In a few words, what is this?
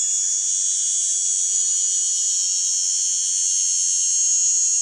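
electric motor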